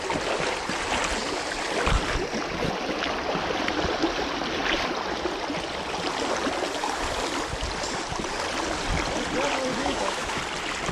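Fast creek water rushing steadily around logs and over a shallow riffle, with a single dull knock about two seconds in.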